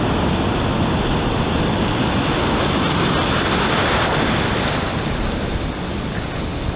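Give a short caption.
Hurricane-swell surf breaking and whitewater rushing through the shallows, a steady loud wash that surges louder several times as waves break, with wind rumbling on the microphone.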